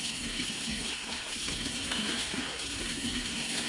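Bathroom sink tap running steadily while hands splash water onto the face to rinse off cleanser.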